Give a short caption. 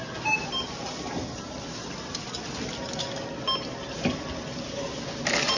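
Supermarket checkout: a barcode scanner gives a few short, high beeps as the cashier scans items, over steady store background noise.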